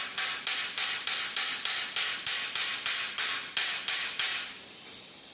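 Hand hammer striking a hot 10 mm steel rivet tail, peening it flush into a countersunk hole, at about three blows a second over the steady hiss of a gas torch flame. The hammering stops a little under four and a half seconds in, and the torch hiss cuts off about a second later.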